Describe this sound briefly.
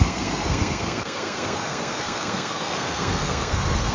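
Sajikot waterfall's water falling in a steady, even rush.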